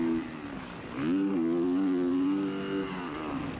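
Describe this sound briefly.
Motocross dirt bike engine heard on board, revving hard with its pitch climbing.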